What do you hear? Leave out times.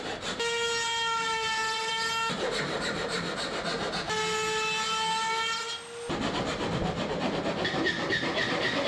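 Dremel rotary tool grinding into the aluminium wing spar to trim a slot. A high-pitched motor whine shifts in pitch as the load changes and alternates with stretches of harsher grinding as the bit bites the metal.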